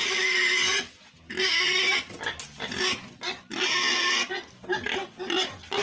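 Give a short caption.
Pigs squealing and grunting over and over, with a few longer, loud squeals.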